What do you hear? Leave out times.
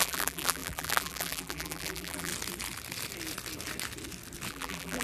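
A chihuahua chewing and tugging at a plush squirrel toy: a dense rustling with small clicks and scratches.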